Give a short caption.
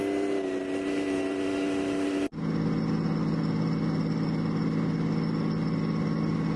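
Main battle tank's diesel engine running with a steady, even hum.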